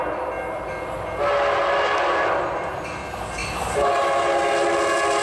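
Locomotive air horn sounding in long blasts, a chord of several steady tones. The blasts restart about a second and a half and about three and a half seconds in, and the pitch begins to drop near the end.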